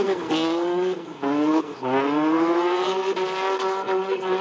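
BMW E30 engine revving at high rpm while the car drifts with its rear tyres spinning. The pitch dips sharply three times in the first two seconds, then climbs and holds high.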